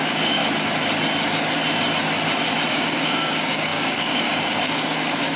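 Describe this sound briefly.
Wood-Mizer LT70 bandsaw sawmill running steadily, its engine and band blade going evenly as the saw head travels along the track and back.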